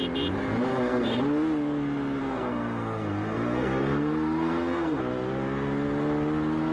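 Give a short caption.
Motorcycle engine pulling away and accelerating up through the gears.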